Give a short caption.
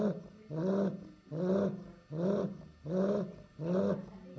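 Eight-week-old chow chow puppy snoring in its sleep.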